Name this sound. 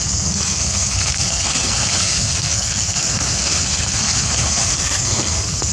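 insects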